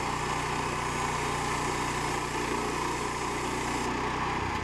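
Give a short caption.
Woodland Mills HM122 portable band sawmill running steadily, its small gas engine under load as the band blade saws through a redwood log.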